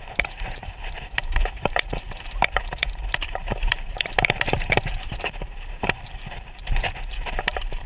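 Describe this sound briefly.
Mountain bike rattling and clattering down a rocky, gravelly trail: tyres crunching over loose stone, with irregular knocks and rattles from the bike.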